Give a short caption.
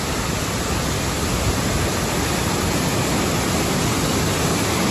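A tall waterfall in heavy flow, its water rushing over the brink in a steady roar of noise.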